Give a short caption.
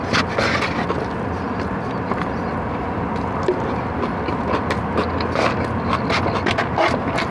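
Close-up eating sounds: chewing and mouth clicks, with a plastic fork scraping and tapping in a small coleslaw cup and a foam takeout box.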